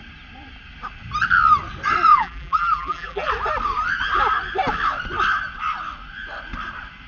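Chimpanzees calling: a rapid series of short high calls that rise and fall in pitch, starting about half a second in and going on for several seconds.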